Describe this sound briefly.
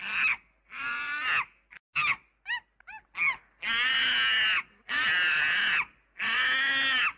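Monkey calls.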